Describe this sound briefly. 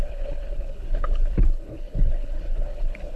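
Underwater sound: a fishing boat's engine as a muffled, steady hum carried through the water, with gurgling and scattered knocks.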